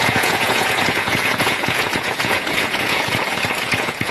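Audience applauding: dense clapping from many hands.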